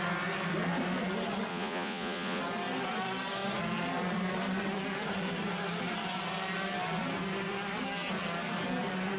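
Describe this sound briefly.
Several Honda 125cc two-stroke shifter kart engines racing at once, their overlapping pitches rising and falling as they rev through the gears.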